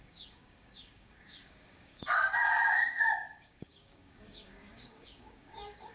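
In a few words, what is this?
rooster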